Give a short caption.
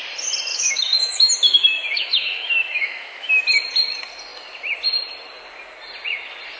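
Several songbirds chirping and singing, short calls and trills overlapping one after another, over a faint steady background hiss.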